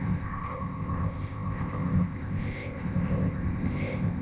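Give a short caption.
Manchester Metrolink tram running along the track, heard from inside: a steady rumble of wheels on rail with a faint, steady electric whine.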